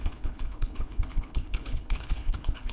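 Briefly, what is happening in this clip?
Typing on a computer keyboard: a fast, steady run of key clicks.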